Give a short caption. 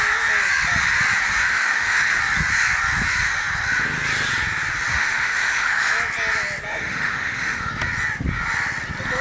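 A continuous, dense chorus of many birds calling outdoors.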